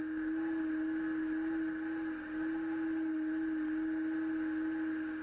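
Case IH tractor's diesel engine running steadily as the tractor drives, heard close to its upright exhaust stack: a strong, even drone.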